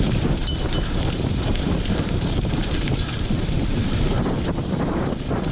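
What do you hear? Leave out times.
Wind buffeting the microphone while a mountain bike descends a rough gravel track, with scattered sharp clicks and clatters from the bike and stones under the tyres.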